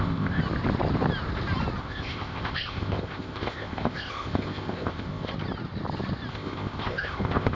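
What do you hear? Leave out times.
A dense chorus of many short animal calls, quick overlapping cries, over a steady low rumble of wind and boat noise.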